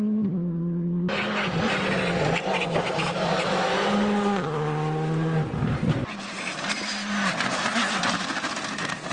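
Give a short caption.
Škoda Fabia rally car's turbocharged 1.6-litre four-cylinder engine revving hard through the gears, its pitch climbing and dropping sharply at each shift, over several passes separated by cuts. In the loudest middle passes a dense hiss of gravel and dirt spraying from the tyres rides over the engine.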